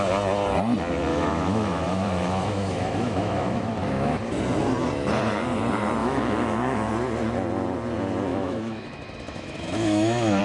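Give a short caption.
Sidecar motocross outfits' motorcycle engines racing, rising and falling in pitch as the riders open and close the throttle through the track. Several machines overlap.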